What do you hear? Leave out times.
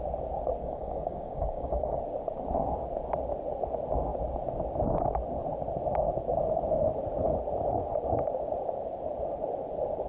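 Creek water running in the open air.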